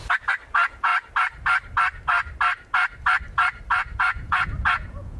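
Gould's wild turkey yelping: a long, evenly paced run of about sixteen raspy yelps, three to four a second, stopping about four and a half seconds in.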